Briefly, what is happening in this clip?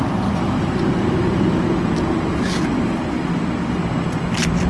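A car idling with a steady low hum.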